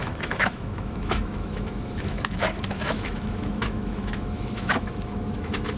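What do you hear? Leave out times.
Bottled drinks being handled and set onto cooler shelves: irregular knocks, clicks and scrapes over a steady background hum.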